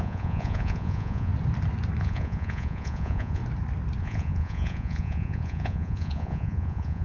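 German Shepherd chewing on a piece of raw chicken, with scattered crunches and clicks from its jaws. A steady low rumble runs underneath.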